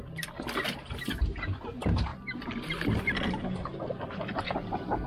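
Irregular knocks, thumps and clatter of freshly caught cod being handled on a fishing boat's deck and put into plastic fish crates, over a low steady hum.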